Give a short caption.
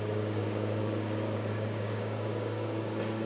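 John Deere 200C excavator's diesel engine running steadily to drive its grinding head, with bursts of crackling and splintering wood as the head chews into a standing red oak trunk.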